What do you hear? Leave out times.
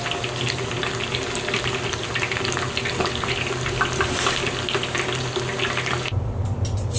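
Batter-coated chicken wings deep-frying in hot oil in a stainless saucepan: a dense, steady sizzle full of small crackling pops.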